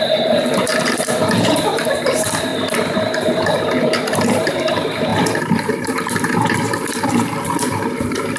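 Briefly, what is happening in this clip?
A motorized toy tornado maker running: its small motor whirring as the water churns in the clear tube, with many small clicks and taps.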